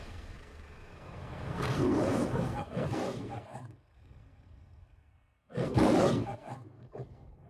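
The MGM studio logo's lion roars twice over a low rumble. The first roar comes about two seconds in; after a short quiet gap, a second, louder roar comes about six seconds in.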